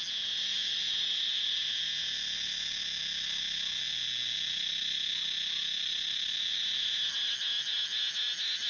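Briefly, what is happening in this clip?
Cicada singing very loudly.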